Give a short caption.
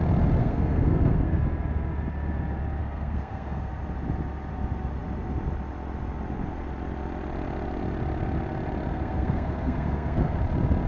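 Small single-cylinder motorcycle engine running under way, its pitch drifting up and down with speed, with wind rumbling over the microphone.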